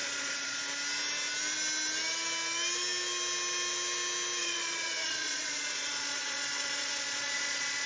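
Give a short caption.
Bosch PMF 250 CES oscillating multi-tool running unloaded with a steady, high hum.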